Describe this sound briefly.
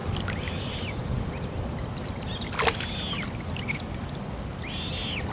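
Waterbirds calling at a pond.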